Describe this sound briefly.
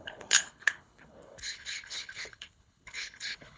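Close handling sounds of hands with small objects such as rings and a plastic tube of hair product.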